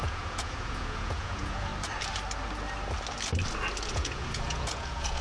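Handling noises: scattered small clicks and rattles and one heavy thump about three seconds in, over a low steady hum.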